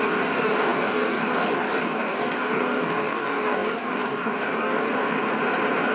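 Milling machine spindle running with a tapping drill boring out the threaded hole in an aluminium Lockheed/Girling brake expander body, a steady machine whine and cutting noise. A higher hiss from the cut stops a little past halfway.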